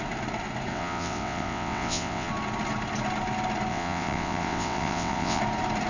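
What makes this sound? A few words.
locomotive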